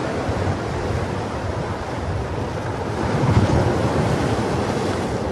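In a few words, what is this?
ocean waves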